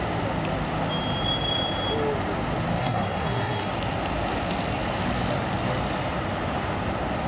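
Unimog diesel engine running under load as the truck crawls up a steep, rutted dirt climb. A brief high steady tone sounds for about a second, around one and a half seconds in.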